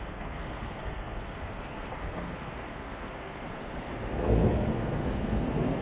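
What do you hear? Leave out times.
Steady rain falling through a thunderstorm, with low rolls of distant thunder.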